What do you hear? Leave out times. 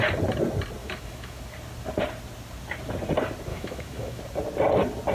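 Hand tools and small engine parts clicking and clinking on a mini bike engine during teardown: irregular light ticks.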